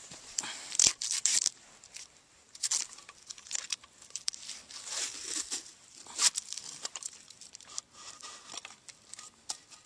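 Tape and paper wrapping being torn and crinkled off an M83 smoke grenade's sealed cardboard packing tube, in several short bursts of tearing.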